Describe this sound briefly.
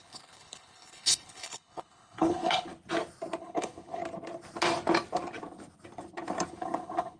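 Steel and brass parts of a handmade ratchet wrench clicking, clinking and scraping as they are handled and screwed together on a wooden bench. The clicks come in irregular clusters with quiet gaps, some with a short metallic ring.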